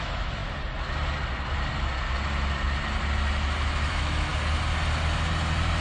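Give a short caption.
Diesel engine of a semi-truck tractor-trailer running as the rig pulls slowly through.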